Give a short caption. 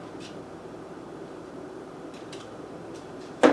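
Thin floral wire being handled and cut: a few faint clicks.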